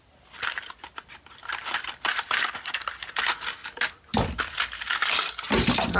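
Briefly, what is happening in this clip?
Small brass shutter hinges clinking and rattling as they are handled and taken from their packaging, with rustling of the pack.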